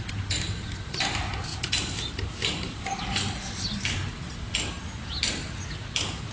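Metal serving spoons clinking and scraping against steel plates, bowls and woks as food is dished out: many light, irregular clinks and taps, some with a brief ring.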